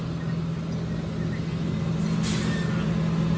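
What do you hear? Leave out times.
HD300 hybrid shunting locomotive running with a steady low engine hum that grows louder as it moves up to couple onto the train.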